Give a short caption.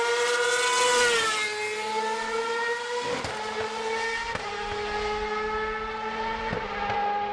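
Formula One car engine at high revs.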